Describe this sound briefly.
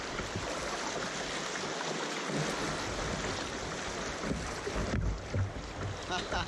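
Shallow river rapids rushing steadily around a kayak running through them, with splashing and irregular low rumbles.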